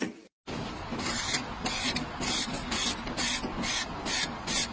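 A blade peeling skin off a fruit in quick, rhythmic scraping strokes, two to three a second, over a steady background hiss. The strokes start after a brief gap of silence about half a second in.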